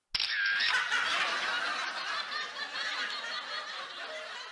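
Canned crowd laughter. It starts abruptly and fades out slowly over about four seconds.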